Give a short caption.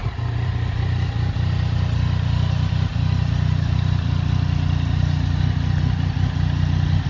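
2017 Yamaha MT-09's three-cylinder engine, breathing through an aftermarket Lextek exhaust, idling and being revved.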